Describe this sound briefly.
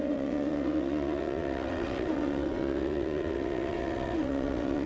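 Honda CBR650R inline-four engine racing at high revs, its pitch climbing in each gear and dropping briefly at each upshift.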